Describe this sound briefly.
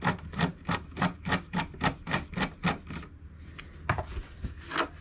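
A small screwdriver and hands working on the plastic case of a transistor radio being taken apart.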